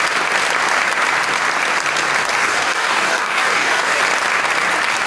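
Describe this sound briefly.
Large audience applauding, a long, steady round of clapping.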